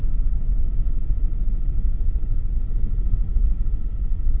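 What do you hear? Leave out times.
Helicopter cabin noise in flight: a loud, steady low rotor and engine rumble with a steady whine on top.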